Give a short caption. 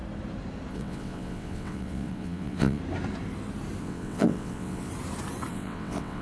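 Volkswagen Polo tailgate being opened with its VW badge release.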